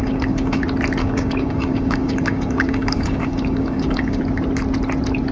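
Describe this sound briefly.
Cat lapping water from a small stainless steel cup: a fast, continuous run of faint wet clicks and slurps, over a steady low hum.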